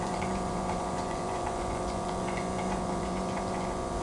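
DeLonghi EC860 espresso machine's vibratory pump running steadily, pushing water through the coffee for a single shot of the volume just programmed into the button.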